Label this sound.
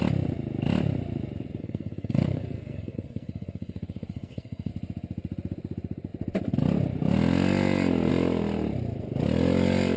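scooter engine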